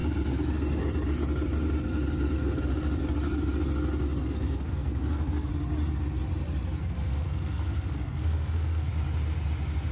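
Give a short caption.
Car engine running steadily with a deep, continuous low drone.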